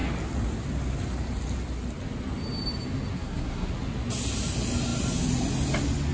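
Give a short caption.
City bus engine running close by with a steady low rumble, and two long hisses of compressed air from the bus.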